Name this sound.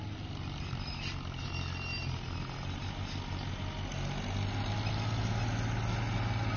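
tractor engine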